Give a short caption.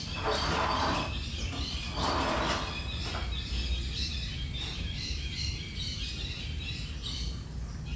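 Dense, high-pitched chirping from animals in the trees, with a couple of short breaks.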